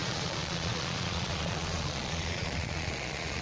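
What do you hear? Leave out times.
Steady rush of a small waterfall running down a rock slab.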